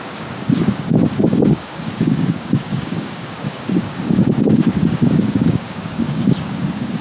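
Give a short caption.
Hoofbeats of a horse galloping on a dirt track.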